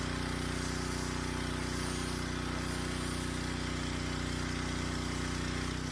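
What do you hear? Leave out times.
Gas-engine 3,000 PSI pressure washer running steadily.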